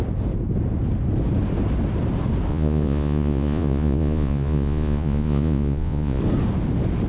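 Steady rumble of wind and road noise from a car driving at speed, with wind buffeting the microphone.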